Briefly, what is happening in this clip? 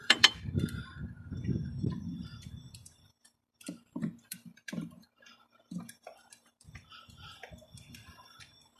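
Hands working among the parts of a truck's engine bay: rustling, with scattered clinks and knocks of metal fittings, clamps and hoses being handled.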